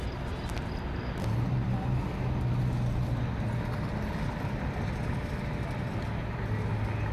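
Low, steady hum of a motor vehicle in an urban street. It grows louder from about one and a half seconds in, eases, then swells again near the end, over a steady background of noise.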